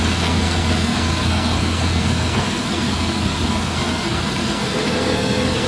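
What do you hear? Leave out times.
3D printer running on its first layer: NEMA 23 stepper motors driving the gantry through high-helix lead screws, a steady low hum whose level shifts as the moves change.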